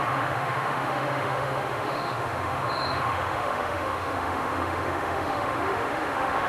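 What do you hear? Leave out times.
Queensland Rail 2300 class diesel-electric locomotives with Roots-blown EMD two-stroke engines, running steadily under load as they haul a heavy train up a steep grade.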